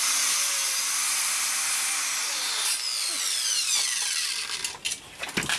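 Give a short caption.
Circular saw cutting into a wall.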